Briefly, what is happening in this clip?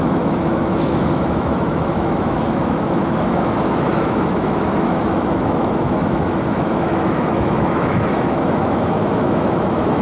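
United Boeing 777 on final approach and landing, its twin jet engines giving a steady rumble with a faint high whine.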